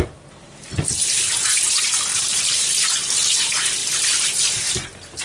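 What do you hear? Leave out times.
A few sharp knocks of a cleaver against a plastic cutting board.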